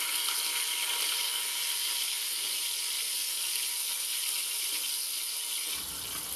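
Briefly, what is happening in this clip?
Whole crappie frying in hot oil in a pan: a loud sizzle that starts as the fish go in.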